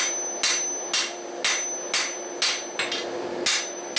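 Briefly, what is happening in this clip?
Hand hammer striking a steel sword blade on an anvil, forging bevels into the bottom half of the blade.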